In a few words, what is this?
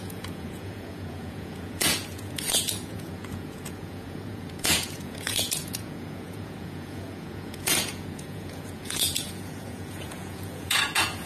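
desoldering pump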